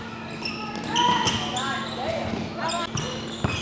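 A basketball bouncing on a hardwood gym floor during a game, with players' voices in the background.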